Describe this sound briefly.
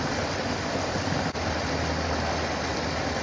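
Small backyard waterfall: water running steadily down a rocky cascade into a pond, a constant even rushing.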